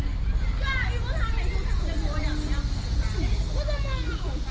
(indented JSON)
{
  "title": "頭城鎮運動公園, Yilan County - Child",
  "date": "2014-07-07 15:37:00",
  "description": "In Sports Park, Birdsong, Very hot weather",
  "latitude": "24.86",
  "longitude": "121.82",
  "altitude": "9",
  "timezone": "Asia/Taipei"
}